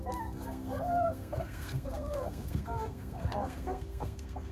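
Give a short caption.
Young Bernese Mountain Dog puppies whimpering while they eat.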